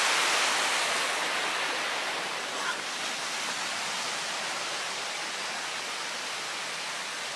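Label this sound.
stream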